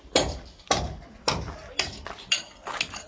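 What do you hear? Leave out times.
Hammer striking stone blocks.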